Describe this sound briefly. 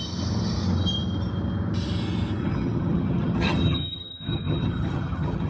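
Double-stack container freight train rolling slowly past, its steady rumble broken by repeated high-pitched wheel squeals.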